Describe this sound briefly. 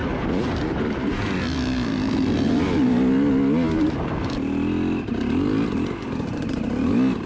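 Yamaha YZ250 two-stroke dirt bike engine heard on board, the throttle worked on and off so the revs rise and fall over and over. Occasional knocks come through.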